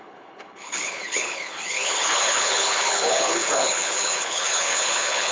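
DJI Mavic Pro quadcopter's motors and propellers spinning up about half a second in, the whine swinging up and down in pitch as it lifts off, then settling into a steady, loud high-pitched buzz as it hovers.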